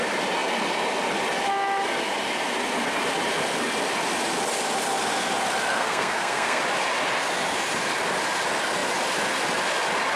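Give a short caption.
Express trains of LHB passenger coaches running past at speed, a loud steady rush of wheel rumble and clatter on the rails.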